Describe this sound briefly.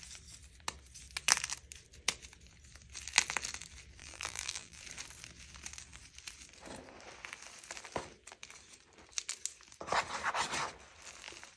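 Hands crushing and crumbling blocks of dyed blue and yellow gym chalk in a plastic tub, giving irregular soft crunches with sharp crackles and a few louder snaps.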